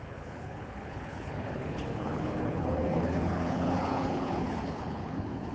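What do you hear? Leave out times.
Road traffic: a motor vehicle passing.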